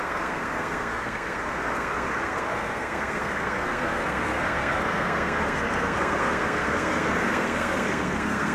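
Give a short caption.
Street traffic noise: a steady rush of passing cars.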